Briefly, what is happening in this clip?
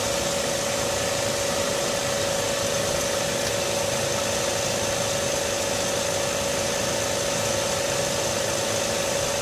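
Steady hum of running bench equipment, a fan or blower, with a constant mid-pitched whine that does not change.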